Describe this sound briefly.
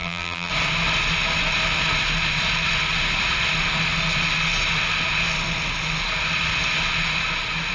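Motorcycle engine running steadily at road speed, with wind and road noise, picked up by a GoPro mounted on the bike.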